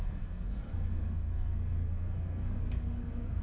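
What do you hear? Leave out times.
Alexander Dennis Enviro400 double-decker bus running, its engine hum and road noise shifting in pitch several times as it changes speed.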